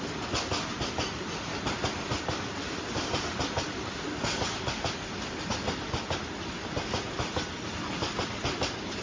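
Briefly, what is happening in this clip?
Long freight train of covered goods wagons rolling past at speed, the wheels clicking in regular clusters as each bogie crosses the rail joints.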